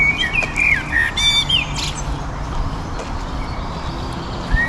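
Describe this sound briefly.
Songbirds singing.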